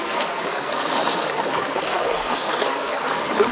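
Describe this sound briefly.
Steady rush and ripple of the South Platte River's current flowing past close by.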